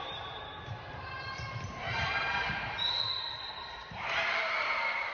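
A volleyball rally in a gymnasium: the ball knocked back and forth by the players, with voices around the court. About four seconds in, spectators break into cheering and shouting as the point is won.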